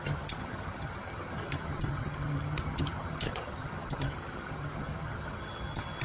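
Stylus tip tapping and clicking on a drawing tablet as lines are drawn: a string of short, sharp clicks at irregular intervals over faint room hiss.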